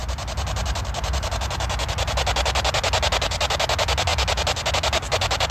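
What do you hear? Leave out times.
Ghost-hunting spirit box sweeping through radio stations, played through a small cube speaker.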